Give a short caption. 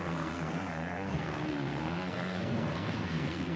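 Several MX2 motocross bike engines running together, loud and steady, their pitch rising and falling as the riders open and close the throttle.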